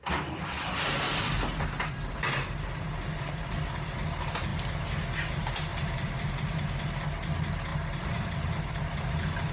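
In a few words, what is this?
machine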